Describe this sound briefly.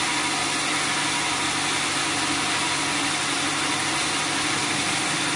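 Bandsaw sawmill running steadily, a constant machine hum with a hiss above it and no change in pace.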